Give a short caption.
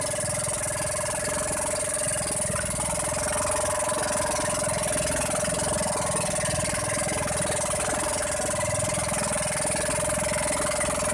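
Outrigger fishing boat's engine running steadily at constant speed, a loud even drone with a strong held tone, over the wash of choppy water along the hull.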